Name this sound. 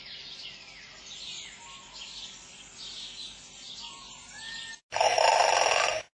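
bird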